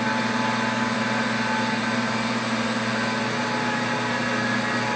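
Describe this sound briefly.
Pampered Chef Deluxe Cooking Blender on its grind setting, its motor running steadily as it grinds a jar of whole coffee beans.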